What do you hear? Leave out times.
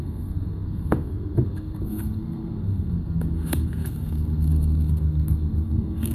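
A steady low rumble with a hum in it, and over it a few light clicks and taps as a white cardboard box is opened and its contents handled.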